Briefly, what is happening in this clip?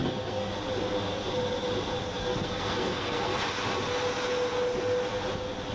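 Lely Astronaut A3 Next milking robot running while its rotating brushes clean a cow's teats: a steady machine hum with a constant whine and a few light clicks.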